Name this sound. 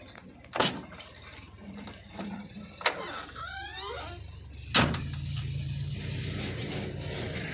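backhoe loader engine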